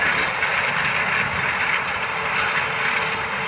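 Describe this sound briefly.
Claas Lexion combine harvester running while harvesting maize: a steady rushing drone from its engine and threshing machinery, with a faint constant whine.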